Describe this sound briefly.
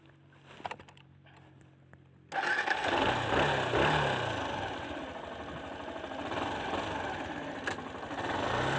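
A few light clicks.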